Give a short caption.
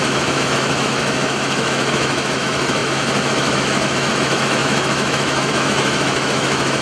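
Helicopter in steady flight heard from on board: a constant engine and rotor drone with a strong low hum, unchanging throughout.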